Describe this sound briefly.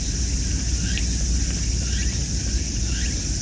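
Steady high-pitched insect chorus.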